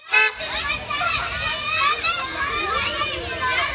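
Several children's voices chattering and shouting at once, high-pitched and overlapping. They come in suddenly just after the start, following a brief dropout.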